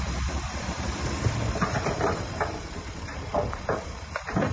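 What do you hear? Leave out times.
Heavy diesel construction machine running.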